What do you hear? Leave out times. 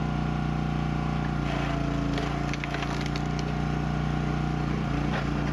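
Champion 27-ton log splitter's small gas engine running steadily.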